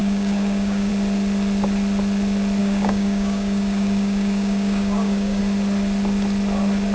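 A steady electrical hum at one unchanging pitch with fainter overtones above it. A second, higher hum joins near the end.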